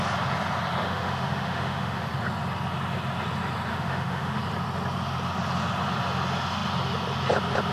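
Farm machinery engine running with a steady drone. Two short, sharp sounds cut through it near the end, the second one louder.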